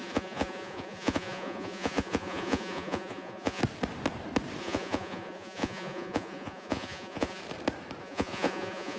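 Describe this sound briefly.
Aerial fireworks going off in a continuous barrage across the water.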